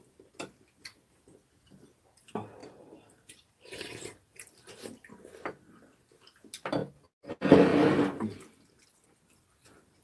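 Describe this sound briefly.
Eating sounds at a table: scattered light clicks of metal spoons and chopsticks against ceramic bowls.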